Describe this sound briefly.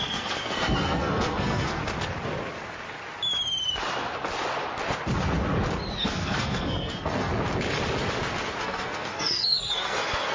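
Fireworks: repeated whistles falling steeply in pitch, over dense crackling and bangs.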